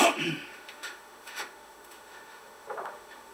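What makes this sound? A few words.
cough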